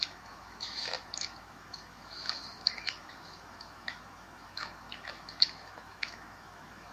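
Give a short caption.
A child crunching dry Yum Yum Chang Noi instant snack noodles.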